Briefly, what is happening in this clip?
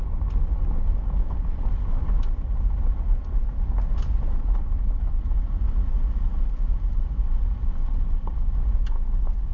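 Vehicle driving on a dirt road.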